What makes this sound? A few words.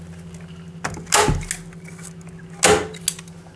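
staple gun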